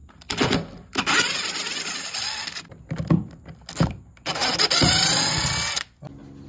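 Cordless DeWalt drill-driver running in two bursts of about a second and a half each, with knocks from the bit and pedal between them.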